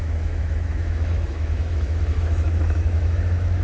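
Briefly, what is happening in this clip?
Outdoor background dominated by a steady low rumble.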